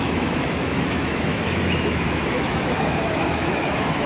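Steady outdoor city background noise, a low even traffic-like hum, with a faint high whine slowly falling in pitch in the second half.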